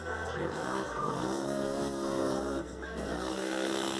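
Side-by-side UTV engine revving hard in mud. The pitch climbs about a second in and holds, dips briefly near three seconds, then climbs again and holds.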